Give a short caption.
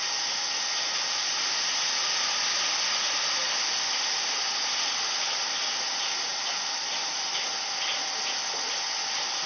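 Small sugar grains hissing steadily as they tumble and slide around a rotating konpeito pan, with faint ticks of grains on the metal. A steady machine hum runs underneath.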